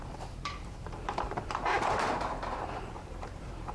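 Plastic retainer clips along the top of a Jeep Wrangler grille being pried up with a flathead screwdriver: a run of plastic clicks and knocks, busiest and loudest about two seconds in.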